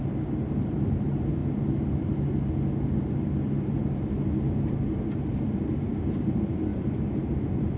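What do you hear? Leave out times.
Steady cabin noise of a Boeing 747-8 in flight: a deep, even rumble of engines and airflow with a low hum, heard from a window seat over the wing.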